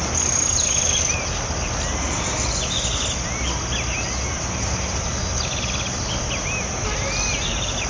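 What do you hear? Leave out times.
A steady high-pitched insect drone with short bird chirps scattered throughout.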